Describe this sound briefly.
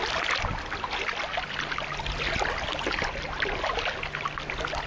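Choppy lake water slapping and splashing against a kayak's hull as it is paddled along, many small irregular splashes over a low rumble of wind on the microphone.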